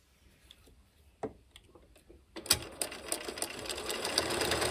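A few faint clicks, then an electric sewing machine starts up a little past halfway and runs steadily, stitching a narrow straight-stitch seam in fabric.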